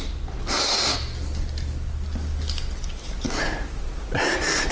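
A person laughing under their breath in two short breathy bursts, one about a second in and one near the end, over a low steady hum.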